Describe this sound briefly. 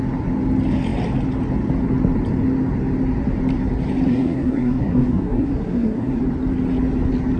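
A distant engine running steadily: a low rumble with a constant hum.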